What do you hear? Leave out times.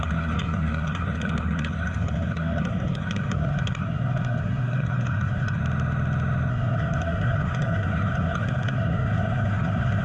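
Motorcycle engine and wind noise at a steady highway cruising speed: a constant drone with no change in pitch.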